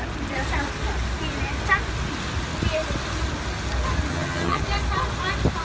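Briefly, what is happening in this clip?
Lake tour boat's engine running with a steady low rumble, with indistinct voices of people talking in the background.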